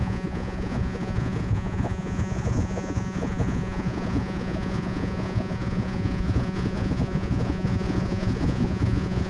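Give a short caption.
Steady rush of wind over the microphone mixed with the running noise of a vehicle travelling along a paved road.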